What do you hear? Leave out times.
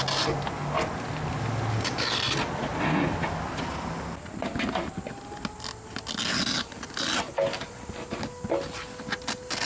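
Saddlebag straps being unfastened and pulled free from a motorcycle's rear fender: irregular scraping and rasping of fabric straps and buckles being handled, in short bursts.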